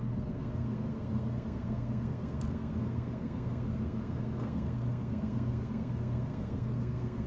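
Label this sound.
kitchen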